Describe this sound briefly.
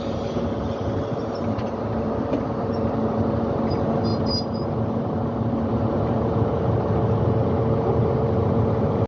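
Class 43 HST power car diesel engine running as the train moves slowly past, a steady loud drone with a constant engine hum.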